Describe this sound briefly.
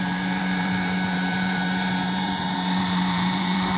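Radio-controlled scale Bell 212 model helicopter hovering low, its engine and rotor giving a steady drone with a thin high whine above it.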